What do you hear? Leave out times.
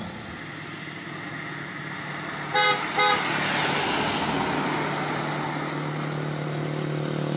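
Road traffic: a tour bus and trucks driving past one after another, each engine growing louder as it approaches and falling away as it passes.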